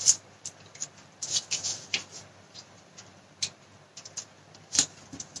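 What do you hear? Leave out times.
Paper and card being handled: irregular crisp rustles, clicks and light taps as small paper envelopes backed with double-sided tape are peeled and pressed onto a card cover, over a faint steady low hum.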